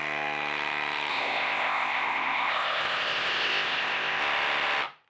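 Hilti Nuron 22-volt cordless impact driver hammering a long lag bolt into tough wood under heavy load. A steady, rapid impacting rattle starts abruptly, runs for about five seconds, and cuts off suddenly.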